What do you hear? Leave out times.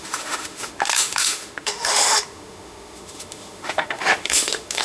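Aluminium beer cans being squeezed and crushed by hand: the thin metal crinkles and pops in short, irregular bursts with pauses between.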